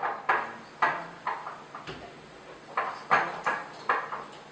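Utensil clinking against a bowl in about a dozen quick, uneven knocks as frog legs are turned in egg white.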